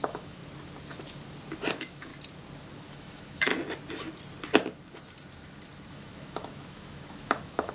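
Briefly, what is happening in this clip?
Small metal clicks and taps as the Kodak Retina IIIS rangefinder assembly is handled with small tools, its bracket being worked free from under a shoulder screw. The ticks come at an irregular pace.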